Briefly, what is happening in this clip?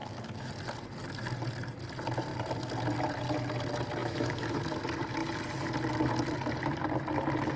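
Beetroot juice streaming from an electric juicer's spout and filling a container, over the juicer motor's steady hum.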